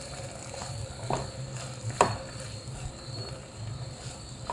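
A spatula stirring diced vegetables in a nonstick pan, tapping and scraping the pan four times, loudest nearly two and a half seconds in, over a faint sizzle.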